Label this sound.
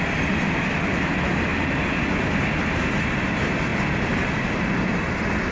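freight train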